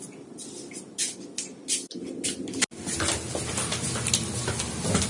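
Scattered light clicks, taps and shuffling of someone moving about a room, picked up on a handheld phone. The sound breaks off sharply about three seconds in and goes on as a denser rustle.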